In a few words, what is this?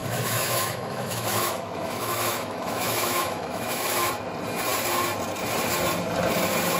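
metal saw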